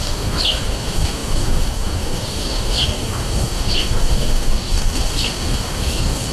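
Outdoor ambience: a low steady background rumble with birds giving short, high, falling chirps every second or two.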